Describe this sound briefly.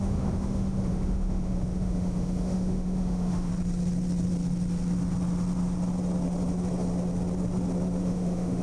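Amphibious floatplane's propeller engine heard from inside the cabin as the plane runs on the water, with water and wind rushing against the hull.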